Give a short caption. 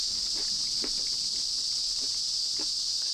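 Steady, unbroken drone of a summer insect chorus, with a few soft clicks and knocks scattered through it from eating and handling a cup at the table.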